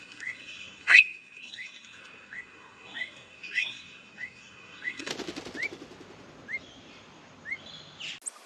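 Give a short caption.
Blue-faced honeyeaters bathing in a birdbath: a few short bouts of splashing and wing-beating in the water, with a bird chirping over and over in short rising notes and several sharp, loud calls.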